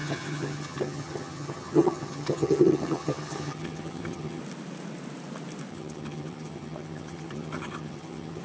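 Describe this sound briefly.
Underwater ambience picked up by a submerged camera.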